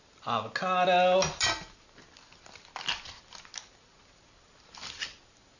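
A man says "avocado", then a few light clicks and knocks of kitchen dishes and utensils being handled, with a short soft rustle a little before the end.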